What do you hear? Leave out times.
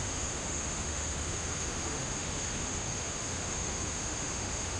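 Steady high-pitched chorus of insects such as crickets, over a low rumble.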